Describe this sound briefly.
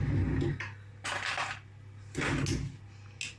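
A paper carrier bag being rummaged through.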